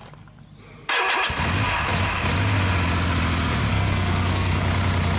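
A Yamaha XS750 motorcycle's three-cylinder engine starts about half a second in and, after a second of uneven running, settles into a steady idle.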